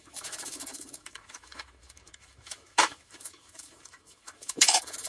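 Ratchet spanner clicking in quick runs as it works the distributor's retaining bolts loose, with a few single sharp metallic clicks between; the runs come about half a second in and again near the end.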